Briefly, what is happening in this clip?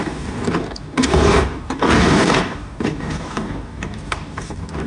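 Clear rigid plastic packaging being handled and slit with a craft knife: scratchy rustling and clicking of plastic.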